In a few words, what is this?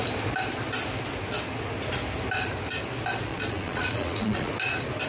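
sautéing garlic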